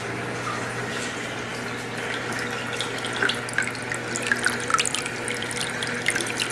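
Water from a wet/dry aquarium filter's return pump pouring out of a PVC pipe elbow into the tank: a steady rush of running water with a low steady hum underneath. Splashes and drips grow more frequent from about two seconds in.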